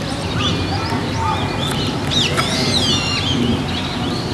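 Small birds chirping, with many short high calls that slide up and down in pitch, over a steady low background noise.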